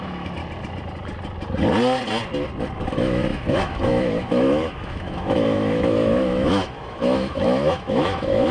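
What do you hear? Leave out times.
Kawasaki KDX220's single-cylinder two-stroke engine pulling a dirt bike along a trail. The engine revs up and drops back again and again as the throttle opens and closes and gears change.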